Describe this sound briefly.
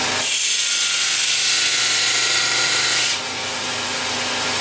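Belt grinder running.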